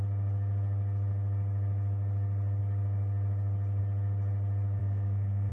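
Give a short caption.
Milling machine running with its spindle turning: a loud, steady electric-motor hum with an even set of overtones.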